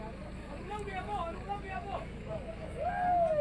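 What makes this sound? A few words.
truck engine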